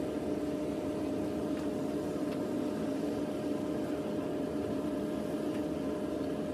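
Steady mechanical drone of foundry machinery running, holding one constant tone throughout, with a couple of faint clicks.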